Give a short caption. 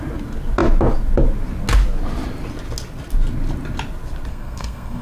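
Baseball trading cards being flipped through and handled.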